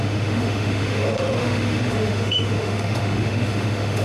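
A checkout barcode scanner beeps once, a short high tone, about two and a half seconds in, over a steady low hum. A sharp click comes a little after a second in.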